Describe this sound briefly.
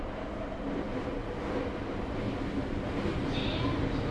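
Interior of a JR E217-series motor car gathering speed: the Mitsubishi IGBT inverter and MT68 traction motors give a whine that slowly rises in pitch.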